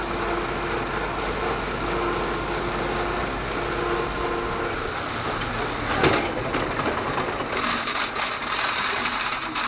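Tractor engine running steadily while a tractor-mounted rotary mower cuts grass, with a single sharp knock about six seconds in.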